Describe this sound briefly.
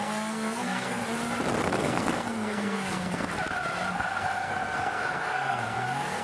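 SR20DET turbocharged four-cylinder in an AE86 Trueno drift car, heard from inside the cabin.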